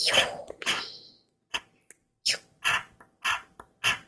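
Scratch-off coating being rubbed off an instant lottery ticket: a longer scratching rasp, then five short scratching strokes about half a second apart.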